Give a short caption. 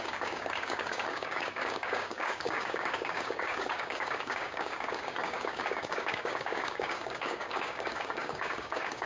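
A small crowd applauding: many people clapping steadily and without a break, a sustained round of applause.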